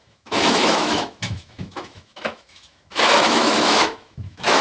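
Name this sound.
trowel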